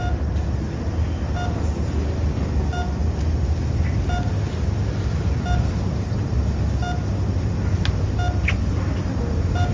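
Bedside patient monitor beeping steadily with short single-pitched tones about once every second and a half, over a low steady hum of room tone.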